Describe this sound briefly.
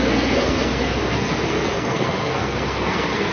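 City street traffic.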